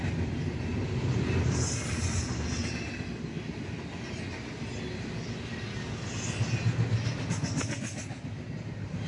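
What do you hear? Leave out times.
Double-stack container cars of a freight intermodal train rolling past at close range: a steady rumble with the clickety-clack of wheels over rail joints.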